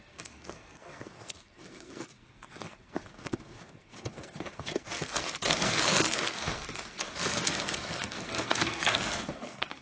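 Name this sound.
packing paper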